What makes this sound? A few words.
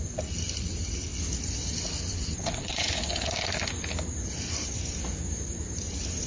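ratchet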